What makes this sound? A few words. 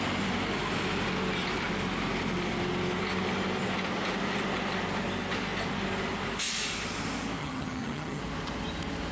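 truck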